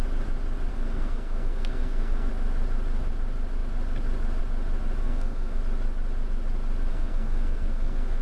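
A vehicle driving: steady engine and road rumble, heard from inside the cabin.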